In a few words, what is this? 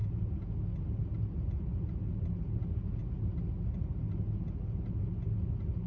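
car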